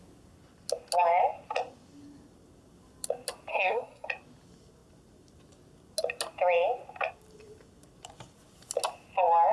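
AbleNet LITTLE Step-by-Step communication switch pressed four times, about every three seconds: each press gives a sharp click followed by a short high-pitched recorded voice message as the device plays its next step.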